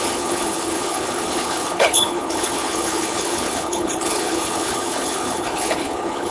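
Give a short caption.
Scattered small metallic clicks and taps of pliers gripping and bending stainless-steel TIG welding wire, over a steady low hum.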